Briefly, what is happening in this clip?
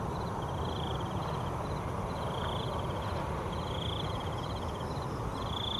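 Night insects calling.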